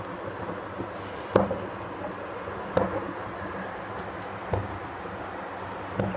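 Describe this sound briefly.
Distant aerial firework shells bursting.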